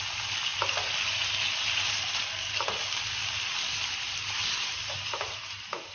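Chicken strips sizzling in hot oil in a wok, a steady frying hiss. A silicone spatula stirs them, with a few light taps and scrapes against the pan.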